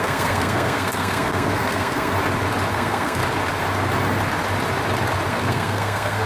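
Foil-wrapped tilapia grilling on a rack over a gas stove burner: a steady hiss with a few faint crackles.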